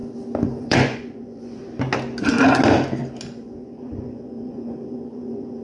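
Makeup things and a hand mirror being handled: one sharp click or knock about half a second in, then a couple of seconds of knocks and rustling. A faint steady hum runs underneath.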